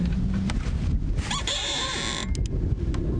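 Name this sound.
wind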